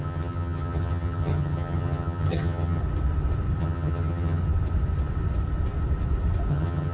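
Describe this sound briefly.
Steady low rumble of a Mitsubishi Fuso Aero Ace bus heard from inside the cabin, engine and road noise under way, with a thin steady high whine.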